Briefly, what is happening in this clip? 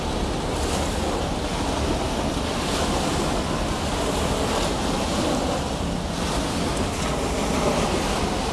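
Small river waves washing on the beach at the water's edge, with wind buffeting the microphone and a steady low hum underneath.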